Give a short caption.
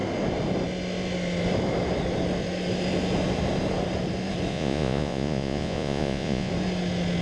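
Kawasaki ZXR 400's inline-four engine running at a steady cruise under wind rush on the helmet microphone.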